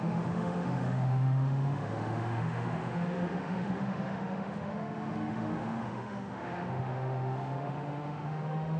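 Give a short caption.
Engines of several amateur race cars running hard as they come through a corner one after another, their engine notes overlapping and rising and falling in pitch.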